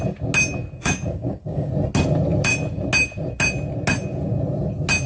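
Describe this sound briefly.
Hand hammer striking a steel knife blank on an anvil while the stick tang is cleaned up.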